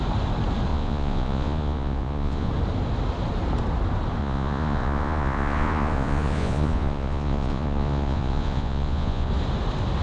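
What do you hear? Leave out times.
A car being driven: steady tyre, engine and wind noise with a deep rumble, swelling briefly a few times.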